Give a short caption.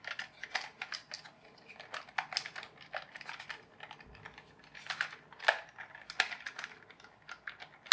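Irregular clicks and taps of hard plastic as a toy bulldozer is handled and turned over in the hands, its parts being pried at to see how they unclip, with a few louder knocks.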